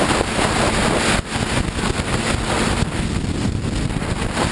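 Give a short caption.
Heavy wind rushing and buffeting on the microphone of a Suzuki GSX-R sport bike riding at freeway speed, with the motorcycle engine's steady drone underneath, its pitch edging slightly higher over the stretch.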